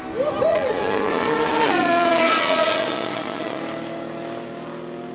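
A Ferrari F12 Berlinetta's V12 and a second car accelerate hard from a standing start in a drag race. The engines rise in pitch, there is a gear change about two seconds in, and the sound fades as the cars pull away.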